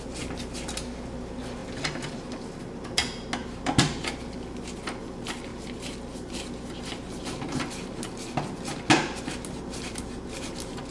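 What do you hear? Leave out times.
Scattered small metallic clicks and taps of a screwdriver and gloved hands working the screws of a new oven terminal block as it is fastened in place.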